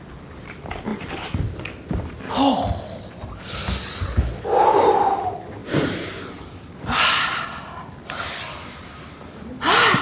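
A woman's loud breaths and gasps, coming in separate bursts every second or two, some with a short voiced catch, together with a few low thumps.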